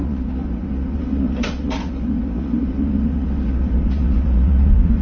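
Tram running, heard from on board: a steady low rumble with two sharp clicks close together about two seconds in, and the low rumble swelling near the end.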